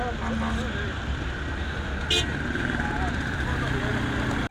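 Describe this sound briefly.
Outdoor street noise: a steady low engine rumble from vehicles, with short horn toots early on and voices in the background.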